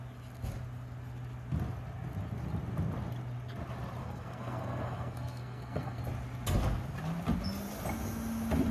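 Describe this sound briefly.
Rear-loading recycling truck's diesel engine running at idle.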